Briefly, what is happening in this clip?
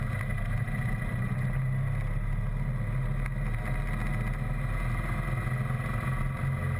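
The engine of the vehicle carrying the camera runs steadily with road and wind noise.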